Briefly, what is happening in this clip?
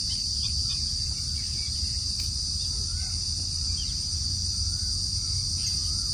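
A steady, high-pitched chorus of insects, crickets or similar, droning without a break over a low rumble.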